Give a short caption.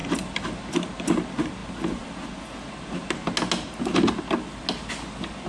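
Screwdriver backing out the Phillips screws that hold a speaker in a plastic motorcycle fairing.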